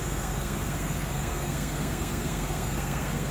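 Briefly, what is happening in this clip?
Diesel engine of a Sumitomo hydraulic excavator running steadily with an even low drone.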